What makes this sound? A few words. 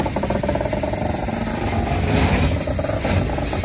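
steam locomotive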